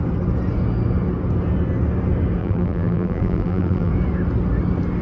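Steady ambience of a large congregation in an open mosque: a low rumble with a steady hum, and faint scattered voices in the distance.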